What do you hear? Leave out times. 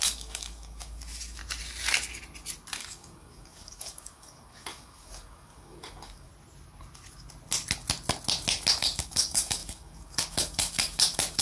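Plastic shrink wrap and a sticker label being peeled and torn off a hard plastic surprise-egg capsule, making scattered crackles and sharp snaps.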